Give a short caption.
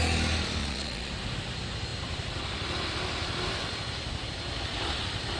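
Street traffic: a steady low rumble of vehicles.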